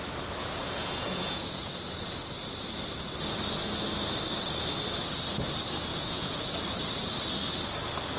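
A steady high-pitched chorus of summer insects, jumping in level a few times. A single short click a little past the middle.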